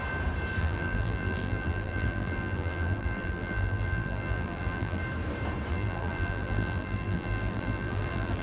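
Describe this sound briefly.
Freight train rolling past: a steady heavy rumble of wheels and cars, with a steady high whine over it.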